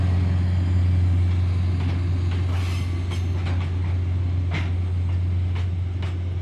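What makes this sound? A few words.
diesel train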